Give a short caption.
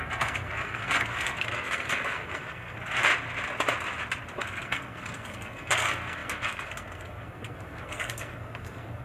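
Window tint film being handled and smoothed against wet car glass: irregular rubbing and scraping strokes with a few clicks, over a low steady hum.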